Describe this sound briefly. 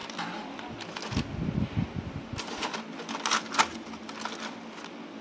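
Wooden chopsticks handling grilled fish in a foil-lined air fryer basket: scattered light clicks and crinkles of the aluminium foil.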